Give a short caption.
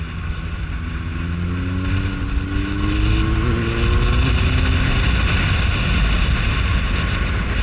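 Suzuki Bandit 1250S inline-four motorcycle engine accelerating.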